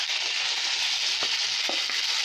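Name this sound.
frying food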